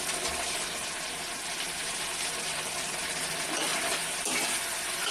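Thick masala gravy sizzling steadily in a frying pan as a spoon stirs peas through it, with a few sharp scrapes of the spoon against the pan in the second half.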